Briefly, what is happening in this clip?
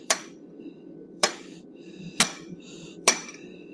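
Hammer blows on a 1/2-inch necking tool held against the steel of a forged bison head on an anvil.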